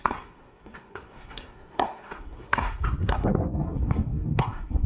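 Pickleball paddles striking a hard plastic pickleball in a rally: sharp hollow pops roughly a second apart, with shoes scuffing and ticking on the plastic court tiles. A loud low rumble comes in about two and a half seconds in.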